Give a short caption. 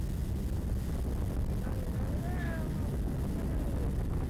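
Boat engine running steadily with a low rumble, with wind on the microphone and water rushing past the hull.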